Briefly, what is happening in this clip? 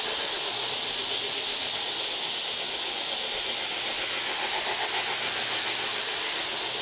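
O gauge model steam freight train running on its track: a steady hissing rush from the running locomotive and the wheels on the rails.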